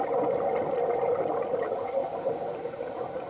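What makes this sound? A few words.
scuba bubbles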